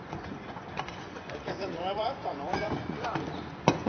Soundscapes > Urban
A roofing crew scraping all the old shingles off of a roof.